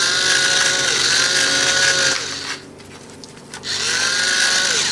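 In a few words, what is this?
salt grinder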